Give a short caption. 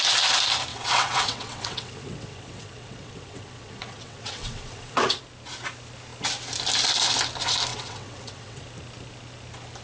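Pastry-making noises on a floured countertop.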